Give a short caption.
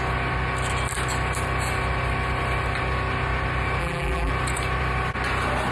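Scattered clicks and knocks of metal bike parts and tools being handled during fork reassembly.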